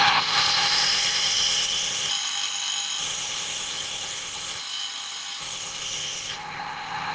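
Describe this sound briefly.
Electric motor driving a tool and cutter grinder's grinding spindle, running with a steady whine.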